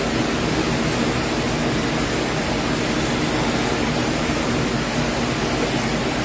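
Steady hiss with a faint low hum and no distinct events: room tone.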